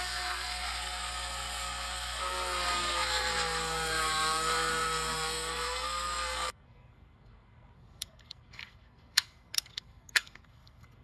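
Porter-Cable oscillating multi-tool running with its blade plunging into drywall, its whine rising and falling in pitch as the load changes. It stops abruptly about six and a half seconds in, followed by a few sharp clicks.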